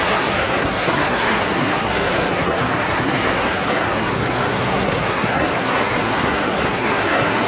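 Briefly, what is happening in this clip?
Steady rush of wind on the microphone of a motorcycle-mounted camera riding at highway speed, an even roar with no distinct engine note or other events.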